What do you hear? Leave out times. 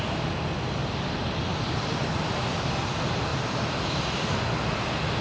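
Jet engines of an Airbus A320-family airliner running at taxi thrust as it rolls along the taxiway: a steady, even rush with a faint high whine.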